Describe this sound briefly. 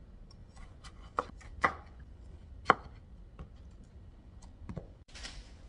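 Wet peeled potatoes set down into an empty nonstick pan: several soft knocks with dripping water.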